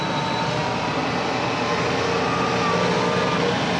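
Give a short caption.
A semi truck pulling a forage trailer rolls past.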